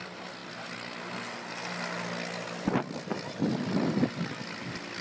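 Propeller-driven piston engines of aerobatic biplanes flying overhead, a steady drone. About three seconds in, a few irregular low thumps and rumbles come up over it, louder than the drone, for about a second and a half.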